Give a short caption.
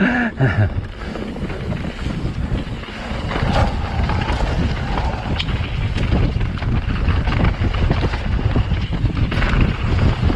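Wind buffeting the microphone over the rumble of bike tyres on a dirt trail, with frequent rattles and knocks from the bike riding over rough ground.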